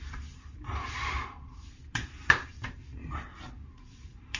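Hands rubbing an alcohol-based aftershave lotion onto a freshly shaved face, a short soft rub about a second in, followed by a few sharp clicks and taps, the loudest about two and a half seconds in.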